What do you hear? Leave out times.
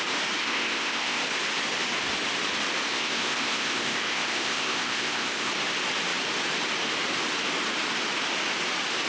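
Moderate Baltic Sea waves breaking on a sandy beach.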